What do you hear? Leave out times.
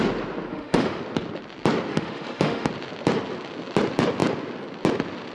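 A 418-shot fireworks compound cake firing.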